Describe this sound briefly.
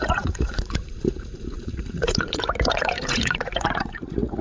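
Water rushing and bubbling against an underwater action camera as a freediver swims up toward the surface, with scattered clicks and crackles throughout.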